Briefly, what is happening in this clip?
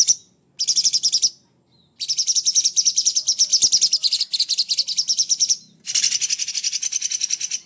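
Cucak cungkok leafbird singing vigorously in harsh, rough phrases.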